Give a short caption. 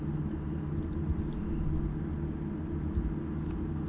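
Typing on a computer keyboard: irregular key clicks coming in short bursts with pauses between them.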